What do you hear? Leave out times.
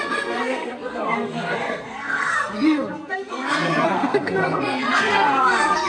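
Chatter of a group of adults and children talking over one another.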